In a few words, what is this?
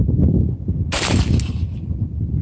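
pistol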